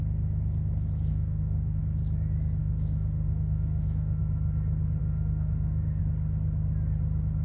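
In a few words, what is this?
engine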